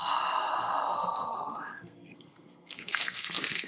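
A long, breathy gasp of surprise lasting about two seconds, then a short lull and wrapping paper crinkling in the hands near the end.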